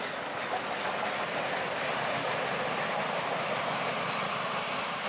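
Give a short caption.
Train hauled by BR 01 class steam locomotives running past.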